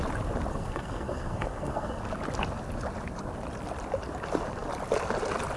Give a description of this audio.
Waves on the Seine river, during the high tide.